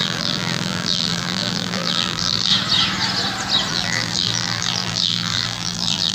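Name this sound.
bird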